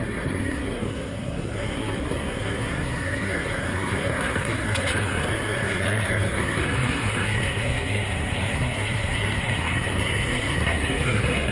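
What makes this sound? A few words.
truck engine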